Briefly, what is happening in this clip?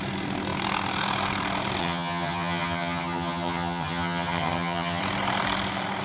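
Small helicopter hovering, its engine and rotor running steadily with a constant low hum.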